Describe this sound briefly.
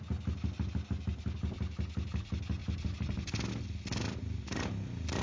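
Suzuki GD110's single-cylinder four-stroke engine running at idle on a newly fitted Mikuni PWK 28mm flatslide carburettor, a steady pulsing beat.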